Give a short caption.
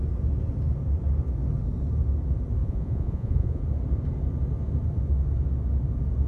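Steady cabin noise of a CRJ-700 regional jet on final approach: a low rumble of airflow and the rear-mounted jet engines, with a faint steady whine above it.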